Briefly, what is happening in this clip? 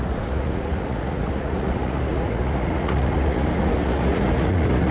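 City street traffic heard while riding: a steady wash of road noise.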